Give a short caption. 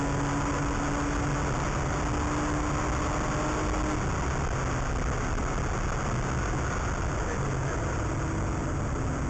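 Car engine heard from inside the cabin, accelerating hard through the gears.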